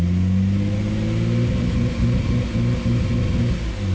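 Nissan Skyline GT-R's RB26DETT twin-turbo straight-six being revved: the engine note climbs for about a second and a half, then stutters and breaks up as it stalls around 2,000–2,500 rpm and won't rev higher. The ECU is holding it in safe mode, which the owner puts down to weak solder joints in the mass airflow sensors.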